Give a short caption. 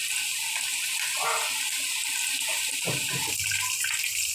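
Battered chicken pieces deep-frying in hot oil in a pan.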